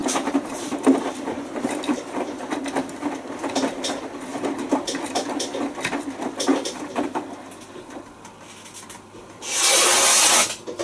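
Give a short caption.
Beko front-loading washing machine tumbling a wet load in a 60 °C wash: clothes sloshing and slapping inside the turning drum.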